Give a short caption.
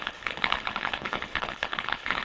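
Weco "Lighthouse" 35-shot fireworks battery crackling.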